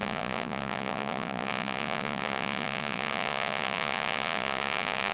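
Rocket engine at liftoff: a loud, steady rushing noise with a faint hum in it.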